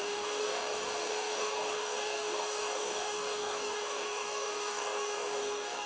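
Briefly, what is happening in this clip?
Electric heat gun shrinking heat-shrink tubing over a shielded cable's termination. After a few clicks as it is switched on.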